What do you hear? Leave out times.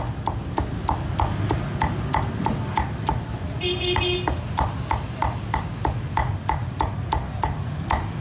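Meat cleaver chopping Vietnamese roast pork (heo quay) on a thick wooden chopping block.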